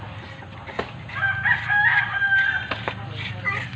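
A rooster crows once, a held call of about a second and a half starting just over a second in. Under it come light clicks and scrapes of a metal spoon scooping the flesh out of a young coconut.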